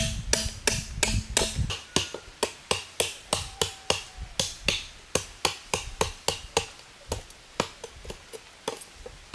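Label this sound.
chopping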